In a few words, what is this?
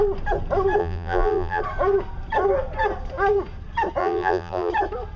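dog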